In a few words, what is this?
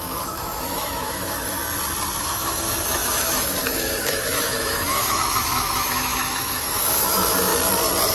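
RC truck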